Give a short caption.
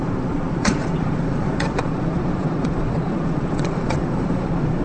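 Scattered sharp plastic clicks and knocks as a dust boot is forced onto a spindle in a tight fit.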